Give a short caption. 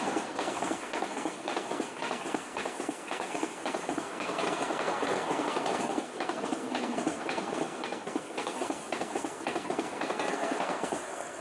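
TGV Duplex high-speed trains passing.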